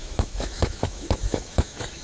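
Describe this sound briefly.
A worn football kicked up again and again by the feet in keepy-uppy juggling.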